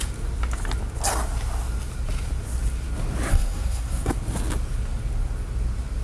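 Light handling noises, soft rustles, taps and a few short scrapes, as a decorated box is moved about on cloth, over a steady low hum.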